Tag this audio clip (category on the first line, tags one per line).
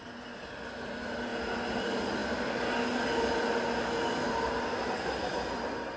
Sound effects > Vehicles
rain
tampere
tram